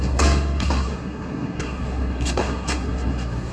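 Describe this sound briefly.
Badminton rackets striking a shuttlecock in a rally.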